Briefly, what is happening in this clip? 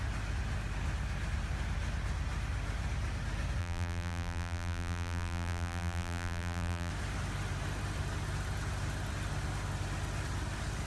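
Engine of a 1931–32 Ford roadster hot rod idling steadily.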